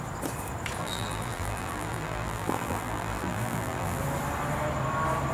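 Steady background traffic noise, with a vehicle engine coming up through the second half and rising slowly in pitch. Three short sharp clicks in the first half.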